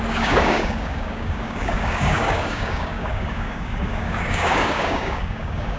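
Small waves washing onto the shore in repeated swells every couple of seconds, over a steady low rumble of wind on the microphone.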